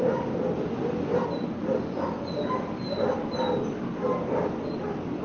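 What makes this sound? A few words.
dogs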